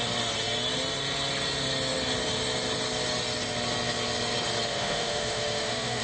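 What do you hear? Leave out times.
Handheld gas cut-off saw cutting dry through a concrete driveway slab, running continuously with its engine pitch wavering up and down as the blade bites and eases.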